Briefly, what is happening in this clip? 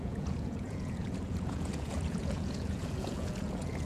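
Steady low rumble of a high-speed passenger ferry's engines under way, with the wash of water around the hull.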